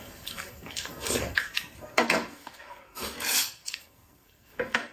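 Close-up eating sounds: slurping and chewing come in irregular bursts, and spoons and chopsticks clink against ceramic bowls a few times.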